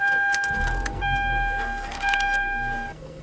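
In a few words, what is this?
car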